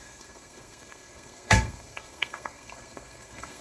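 Lamb simmering in liquid in a wok, a faint steady bubbling, with one sharp knock a little under two seconds in followed by a few light clicks.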